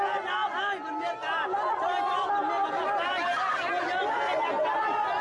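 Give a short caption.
Crowd of many people talking at once, a dense babble of close voices.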